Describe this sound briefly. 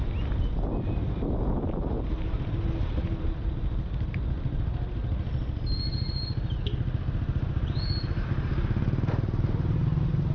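Steady wind and road rumble on the microphone of a moving bike.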